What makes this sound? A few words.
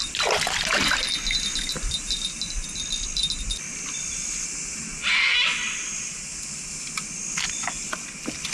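fish splash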